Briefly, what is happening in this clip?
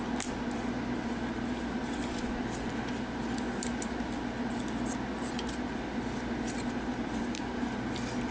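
Plastic parts of a 52Toys BeastBox BB-38 Gunpowder transforming figure clicking and rattling as they are handled and folded.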